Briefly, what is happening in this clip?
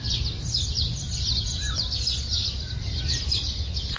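Many small birds chirping continuously in a morning chorus.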